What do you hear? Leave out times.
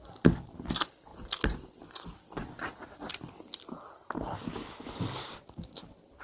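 Close-miked chewing and wet mouth smacks of a person eating rice with dum aloo potato curry by hand, full of many short, sharp clicks.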